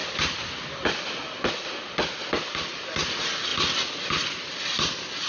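A firework firing a rapid string of sharp shots, about two or three pops a second, over a steady hiss of burning.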